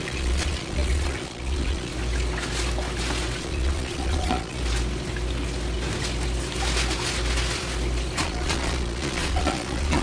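Broth boiling hard in a wok, bubbling steadily with many small pops and ticks over a low throbbing hum; one sharper click about four and a half seconds in.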